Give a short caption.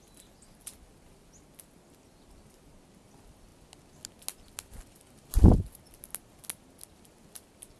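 Northern cardinals and sparrows pecking at birdseed on a ledge close to the microphone: a steady scatter of small sharp clicks.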